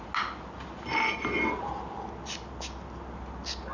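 A sharp click, then a metallic clink with a brief ring as the steel bar and marker cap are set on the anvil, then faint scratchy strokes of a paint marker drawing on the steel.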